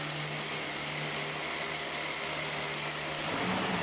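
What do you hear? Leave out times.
Small motor running steadily as the toy tractor's screw auger turns into the sand: an even hum with a faint high whine above it.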